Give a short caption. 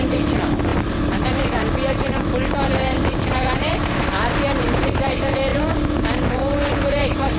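Sport motorcycle engine running at a steady cruise with wind rushing over the microphone.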